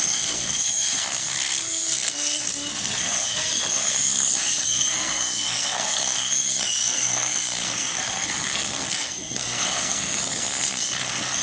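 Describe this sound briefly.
Avant Aurora 90 electric RC helicopter flying hard aerobatics, its electric drivetrain giving a high whine that wavers up and down in pitch as the power changes.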